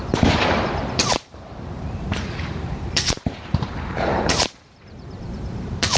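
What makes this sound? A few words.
gunshot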